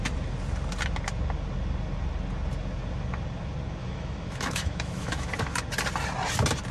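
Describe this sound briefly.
Steady low rumble inside a car cabin, with the rustling, crinkling and clicks of a paper gift box and plastic packaging being opened and handled.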